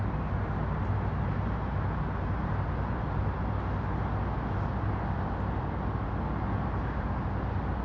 Jasper Hwy, Hardeeville, SC, USA - South Carolina Welcome Center Parking Lot
A recording taken in the parking lot of the South Carolina welcome center/rest stop. The recorder was positioned so that the highway was to the left of the recorder. Some minor processing was done in post.
[Tascam Dr-100mkiii, on-board uni mics]